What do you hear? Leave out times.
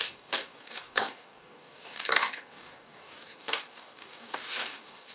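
Contact paper and its backing sheet crackling and rustling in irregular bursts as they are cut with a hobby knife, peeled and handled.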